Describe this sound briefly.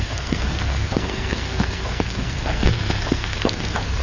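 Steady rain falling: a constant hiss with many separate drop taps scattered through it.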